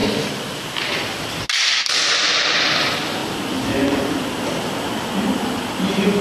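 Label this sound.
shinai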